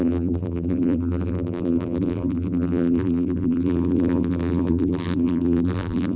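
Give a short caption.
Kawasaki KX250XC two-stroke dirt bike engine under constant throttle changes, its pitch rising and falling as it revs up and eases off over rough ground.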